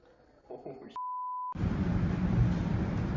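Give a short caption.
Inside a moving subway car: a loud steady rumble with a low hum and a few sharp clicks.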